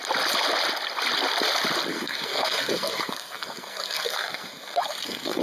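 Water splashing and sloshing against the side of a small boat in choppy water, in irregular bursts.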